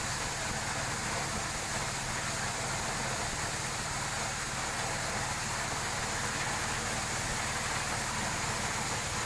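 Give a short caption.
Engine-driven corn sheller running steadily: a small stationary engine with the threshing drum turning, under a continuous hiss of shelled corn kernels pouring out.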